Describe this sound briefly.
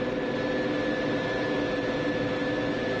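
Tractor engine running steadily under load.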